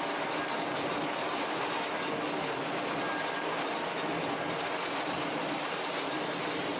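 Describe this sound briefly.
Marvel Series 8 Mark vertical band saw running: a steady mechanical running noise from the blade and drive.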